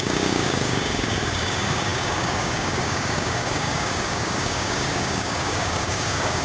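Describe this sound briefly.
Heavy rain pouring steadily onto the road and vegetation, with the hiss of traffic on the wet road swelling and fading as cars pass.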